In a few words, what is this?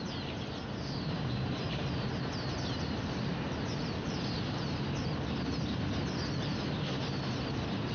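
birds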